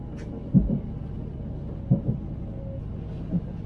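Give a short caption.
Steady low rumble heard from inside a moving train carriage, with a few soft knocks along the way.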